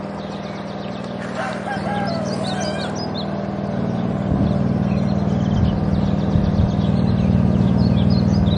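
Small birds chirping in short bursts, about one and a half seconds in and again near the end, over a steady low mechanical hum.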